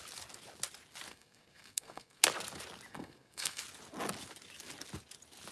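Dry twigs and brush snapping and crackling as branches are stamped on and broken by hand, with boots crunching in light snow. The sounds come as scattered sharp cracks, the loudest about two seconds in.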